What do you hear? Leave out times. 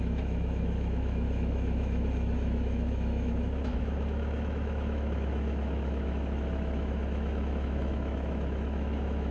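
Bobcat skid-steer loader's engine running steadily at idle, heard close up with a deep, constant hum.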